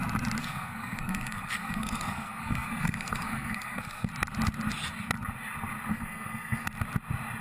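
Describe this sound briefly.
Dog sled moving over a packed snow trail: a continuous scraping hiss of the runners over a low, jolting rumble from the sled and its camera mount.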